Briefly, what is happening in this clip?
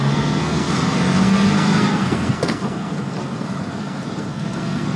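Inside a car.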